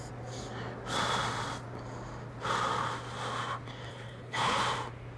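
A man breathing hard under the strain of a set on a leg press machine: three heavy breaths about a second and a half apart, then a shorter one near the end, over a steady low hum.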